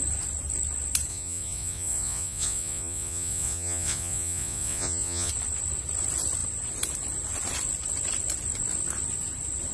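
Footsteps and the rubber tips of aluminium crutches tapping irregularly on a dirt path, over a steady high-pitched insect drone and a low rumble. A chicken starts calling near the end.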